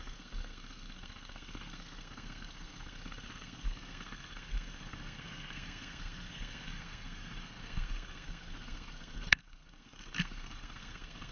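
Husqvarna TE450 single-cylinder four-stroke dirt bike engine running at steady trail speed, with low knocks and clatter from the bike over the rough ground. A sharp knock about nine and a half seconds in, then the sound drops for a moment before the engine picks up again.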